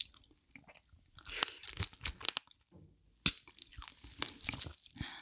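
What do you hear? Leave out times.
Close-miked chewing and crunching of soy-sauce marinated raw crab (ganjang-gejang), shell cracking and meat being bitten off in irregular wet crackles.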